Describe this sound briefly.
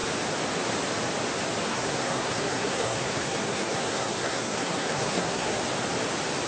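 Water of Murchison Falls on the Nile rushing steadily.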